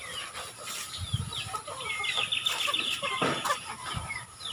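Chickens clucking and squawking in short high calls, with a quick run of about ten repeated notes around the middle. A knock about three and a half seconds in.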